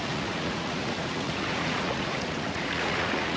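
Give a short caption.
Steady outdoor wash of wind and small lagoon waves lapping on a pebbly coral-rubble shore.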